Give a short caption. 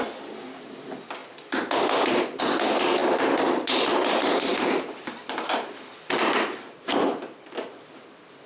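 Wooden tools knocking on clay on a worktable: two long runs of quick, rapid strikes, with scattered single knocks and taps between them.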